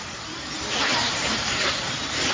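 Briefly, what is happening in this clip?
Slot cars racing.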